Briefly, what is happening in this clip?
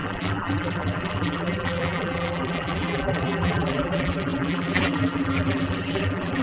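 Diesel engines of working hydraulic excavators, a Komatsu 290 and a Daewoo, running steadily under load with a strong low hum.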